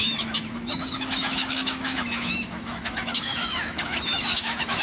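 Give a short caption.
A flock of black-headed gulls calling, many short high cries overlapping one another without pause.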